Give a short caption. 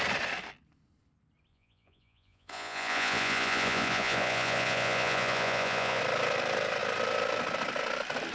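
Corded jigsaw cutting through a laminate floor plank. Scattered knocks come first.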